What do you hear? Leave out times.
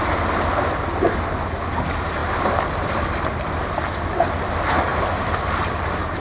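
Steady wind and water noise along the shoreline, with the wind buffeting the microphone and a low rumble underneath.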